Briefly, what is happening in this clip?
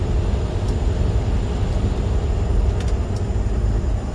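Tractor-trailer truck driving at highway speed, heard from inside the cab: a steady low engine and road rumble, with a few faint clicks.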